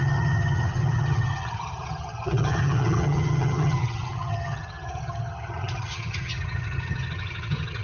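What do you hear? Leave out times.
Utility vehicle's engine running as it is driven, swelling louder in several stretches as it accelerates, with a faint steady whine over the loudest part.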